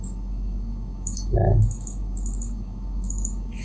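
Several faint computer mouse and keyboard clicks, spread out over a few seconds as values are entered into a software field.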